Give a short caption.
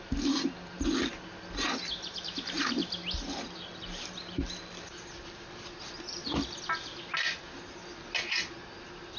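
Light clicks and knocks of a knife and hands working raw ducks on a metal tray as the skin is scored and the birds are handled.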